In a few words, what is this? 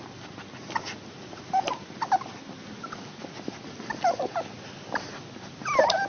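puppy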